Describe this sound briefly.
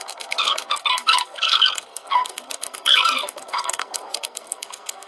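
A knife chopping potatoes against a steel plate.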